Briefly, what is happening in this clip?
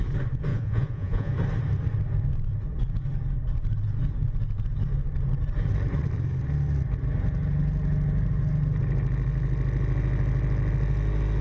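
Jersey speed skiff's inboard engine opening up and running hard, loud and up close.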